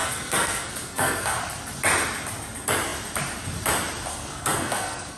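Table tennis rally: the ball clicking off the paddles and the table about ten times, irregularly every half second to a second.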